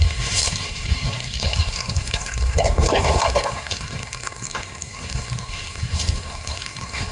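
Boiled spaghetti and its hot water poured from a metal pot into a plastic basin, the water splashing and running out of the basin onto gravel. About three seconds in comes the loudest moment, a clatter with a metallic clank as the pot is set down.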